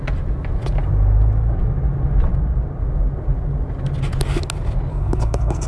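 Car driving, heard from inside the cabin: a steady low rumble of engine and road noise, with a few sharp clicks scattered through it, more of them near the end.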